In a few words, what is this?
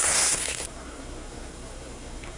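wrapper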